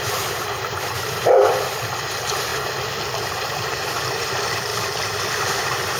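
The distant fishing boat's motor running with a faint steady hum across the water. A single short, loud dog bark comes about a second in.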